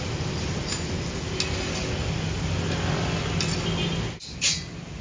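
Battered pork pieces deep-frying in a wok of bubbling oil, a steady sizzle, nearly done and turning golden brown, with a metal spatula clinking lightly on the wok now and then. A low steady rumble runs underneath, and a sharp click comes about four and a half seconds in, just after a brief dip in level.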